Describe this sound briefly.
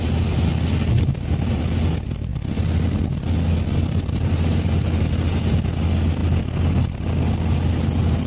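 Car engine and tyre noise heard from inside the cabin while driving on a wet road: a steady low hum over a constant hiss.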